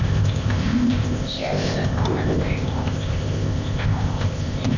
Muhlenberg College Hillel, West Chew Street, Allentown, PA, USA - A Level of Trexler Library
This recording was taken in the A Level of Muhlenberg College's Trexler Library.